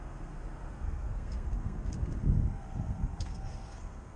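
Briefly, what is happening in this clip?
Wind buffeting the microphone.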